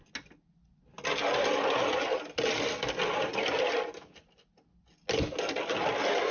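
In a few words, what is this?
fingerboard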